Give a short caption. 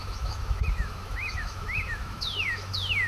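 Outdoor nature ambience: birds give short chirps and a few quick falling whistles over a steady low rumble and a constant high hum, with a few low thumps.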